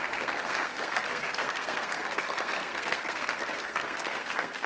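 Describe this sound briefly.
Large audience applauding.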